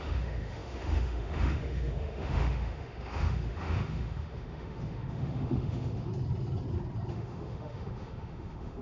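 Bus engines idling with a steady low rumble. In the first four seconds there is a run of short scuffs, about one a second.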